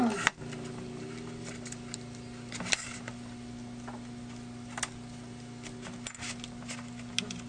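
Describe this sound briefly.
Scattered light clicks and taps of a metal jeweler's screwdriver prying at the edge of a laptop's plastic bottom cover, at an irregular pace, over a steady low hum.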